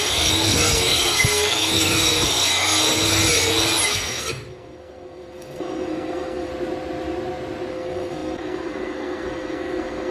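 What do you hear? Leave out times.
Electric angle grinder working a welded steel plate, with a wavering high whine over the rasp of the disc on metal.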